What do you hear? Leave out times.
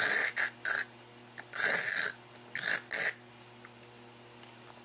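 A woman's short breathy mouth and throat noises close to the microphone.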